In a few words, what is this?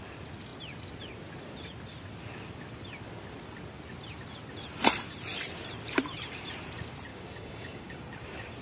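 water splashing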